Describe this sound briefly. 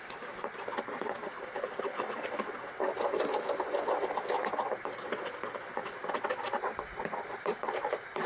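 Kitchen prep at a mixing bowl: a utensil tapping and clicking against a ceramic bowl.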